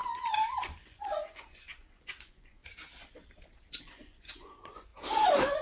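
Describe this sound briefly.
Close-up eating sounds: irregular wet chewing, smacking and noodle-slurping bursts with small clicks, as grilled skewers and spaghetti are eaten.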